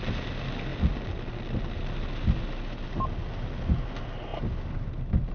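Steady hiss of heavy rain and wind in a severe thunderstorm, with a soft low thump repeating about every one and a half seconds.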